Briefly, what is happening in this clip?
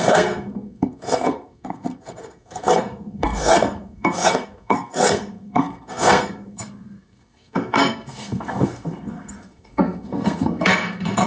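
Hand chisel work in pine.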